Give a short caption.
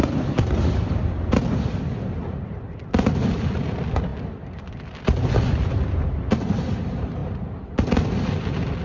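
Aerial firework shells bursting overhead: dozens of sharp bangs, some in quick clusters, with a low rumble between them.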